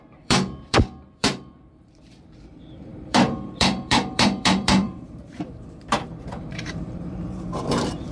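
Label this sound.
metal knocking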